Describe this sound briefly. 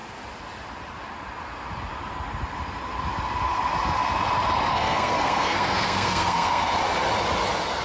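Transport for Wales diesel multiple unit approaching and passing close by on the coastal line.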